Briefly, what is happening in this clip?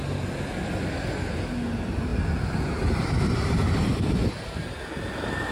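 A motor vehicle's engine passing in street traffic.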